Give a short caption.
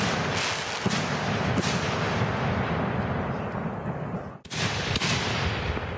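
Aerial fireworks going off in a dense string of sharp bangs, several close together, with rumbling echoes between them.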